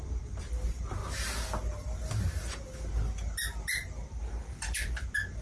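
Squeaky dog toy squeezed by hand: two short, high-pitched squeaks about three and a half seconds in, then a few quicker squeaks near the end. The noise is sharp enough to startle the puppy.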